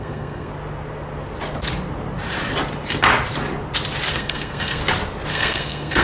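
A large sheet of paper rustling and tools clattering on a wooden workbench as they are handled, with two sharp knocks about three seconds apart, the second as a steel ruler is laid down.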